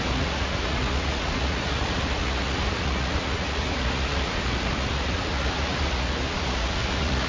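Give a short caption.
Chitrakote Falls in heavy flow: a loud, steady rush of muddy water pouring over a wide rock ledge.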